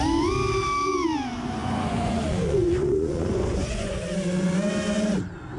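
FPV racing quadcopter's motors and propellers whining, the pitch rising and falling with the throttle. It cuts off abruptly about five seconds in, followed by a couple of short clicks.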